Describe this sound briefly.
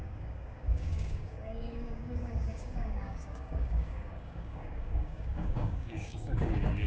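Steady low rumble of a moving bus, heard from inside the passenger cabin, with faint voices now and then.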